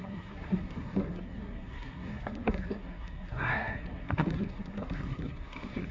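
Water lapping and slapping against a fishing kayak's hull on a light chop, with wind on the microphone and scattered small clicks and knocks from gear on the boat.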